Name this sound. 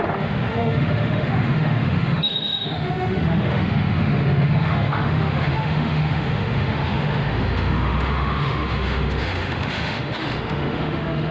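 street ambience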